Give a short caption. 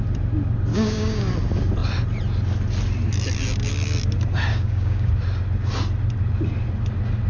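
Steady low drone of the boat's motor running, under repeated short rustles and scattered creaks and clicks as rain gear and the bent fishing rod are handled while a heavy sturgeon is played.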